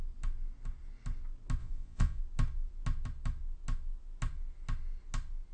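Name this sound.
clicking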